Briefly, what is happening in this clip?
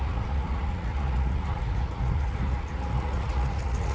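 Wind buffeting the microphone of a handlebar-mounted camera on a road bike in motion, with the rush of tyres rolling on concrete: a loud, steady, fluttering rumble, with a faint steady tone underneath.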